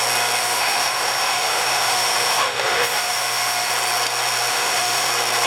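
Lionel model-train sawmill accessory running: a steady electric buzz and rattle as its mechanism shoves cut boards of lumber out onto the platform.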